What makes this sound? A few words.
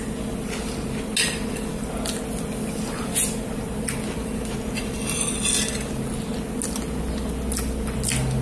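spoon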